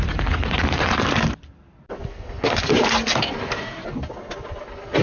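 Car tyre rolling slowly over a bunch of grapes, a dense run of crackling pops as the grapes burst under it. After a short silence, more crushing crackles with sharp cracks about three seconds in, and a loud new crush starts just before the end as the tyre reaches a juice carton.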